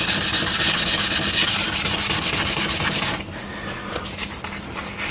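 Wet-and-dry abrasive paper rubbed back and forth by hand on the face of a new vented cast-iron brake disc in quick, even strokes, scrubbing off a stubborn storage mark. The rubbing stops for about a second and a half after the middle and starts again near the end.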